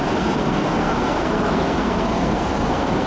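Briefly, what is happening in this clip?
Ocean surf washing steadily onto a sandy beach, with wind rumbling on the microphone.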